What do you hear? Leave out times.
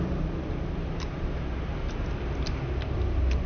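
Steady low rumble of road traffic.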